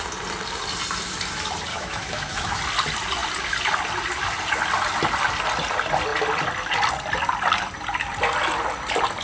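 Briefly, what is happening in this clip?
Milk poured in a steady stream from a steel pot into a wide kadhai, gushing and splashing as the pan fills.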